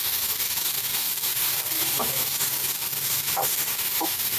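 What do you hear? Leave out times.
Small waterfall splashing steadily, a continuous rushing hiss of falling water.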